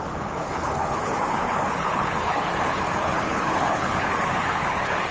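Road traffic going by: a steady rushing hiss of tyres that swells slightly in the middle and eases off again.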